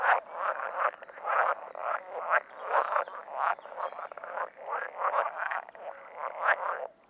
frogs chorus
amazing sounds of frogs weeding:)